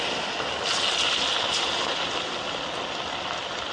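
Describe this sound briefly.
Cornflour-coated chicken pieces deep-frying in hot oil: a steady hiss of sizzling with scattered crackles and pops.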